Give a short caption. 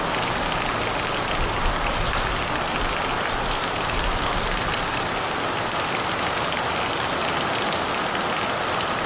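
Steady rain falling.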